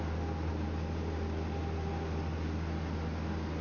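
Heavy truck's diesel engine and tyres heard from inside the cab while cruising on the highway: a steady low drone under continuous road rush, with a faint steady whine.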